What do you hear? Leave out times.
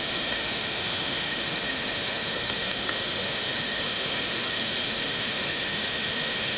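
Steady rushing of a high waterfall falling about 62 metres into a pool, heard as a dense, even hiss. A few brief, faint ticks are scattered through it.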